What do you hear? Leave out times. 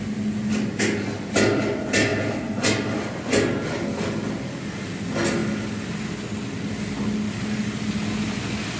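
Puffed-rice (muri) roasting machine running steadily: a motor-driven rotating drum hums and puffed rice pours out over a mesh sieve.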